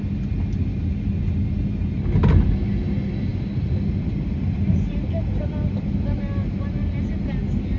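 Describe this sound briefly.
Cabin noise in the aft cabin of a Boeing 757-300 taxiing: a steady low rumble from the engines at taxi power, with a constant hum.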